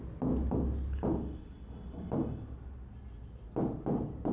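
Pen or stylus tapping and knocking on the glass surface of an interactive display board during handwriting, in quick irregular strokes with a pause of about a second in the middle.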